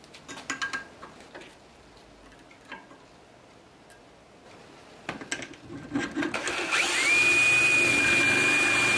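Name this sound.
cordless drill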